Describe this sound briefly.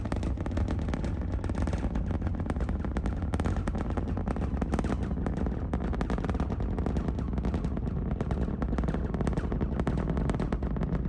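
Artemis I Space Launch System rocket in ascent, its two solid rocket boosters and four RS-25 engines making a deep, continuous rumbling roar. Dense crackling runs through it and grows sharper and more distinct in the later part.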